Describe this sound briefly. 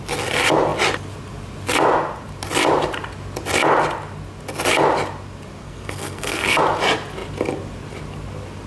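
A large kitchen knife cutting a white onion on a wooden cutting board, in a series of slicing strokes that scrape through and knock on the board.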